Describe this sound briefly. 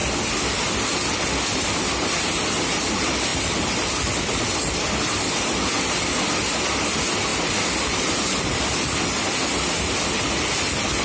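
Belt-driven screw-making machine running, a loud, steady mechanical clatter that does not let up.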